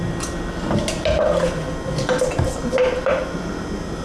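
Wooden spoon knocking and scraping against a glass pitcher of sangria as fruit slices are pushed down into it, with about six sharp knocks spread through.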